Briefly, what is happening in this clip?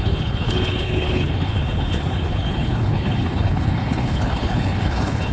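Busy street traffic: auto-rickshaws and other vehicles passing, a steady low rumble with a few scattered clicks and faint high tones.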